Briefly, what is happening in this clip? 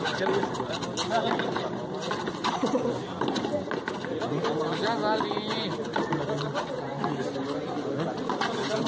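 Frontón handball rally: repeated sharp smacks of the ball struck by hand and hitting the court's wall, over a steady murmur of spectators' voices.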